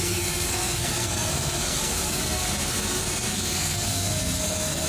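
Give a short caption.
Electric rotary car polisher running steadily, its buffing pad working over painted bodywork with a continuous motor whir and hiss.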